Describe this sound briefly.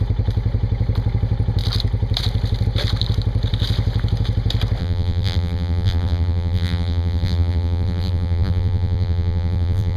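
An off-road vehicle's engine idling steadily with an even, fast pulse.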